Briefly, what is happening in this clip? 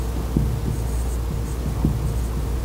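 Dry-erase marker writing on a whiteboard: faint scratchy squeaks of the felt tip, with a few light taps as letters are started, over a steady low room hum.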